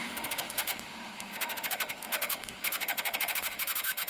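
Cordless drill driving a 6 mm by 1 mm thread tap into a hole in a steel tube, cutting the thread with rapid, irregular clicking and ticking.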